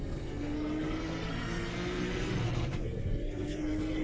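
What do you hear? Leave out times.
Tuned Toyota Supra's straight-six engine, heard from inside the cabin, accelerating hard through the gears.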